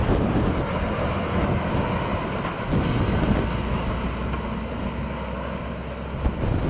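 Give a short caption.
Snowplow truck passing close.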